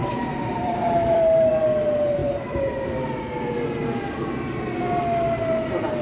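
Seoul Line 8 subway train's electric traction drive whining as it pulls away from a station and accelerates, heard from inside the car. Several tones glide slowly downward together, one sweep overlapping the next, over a low rumble.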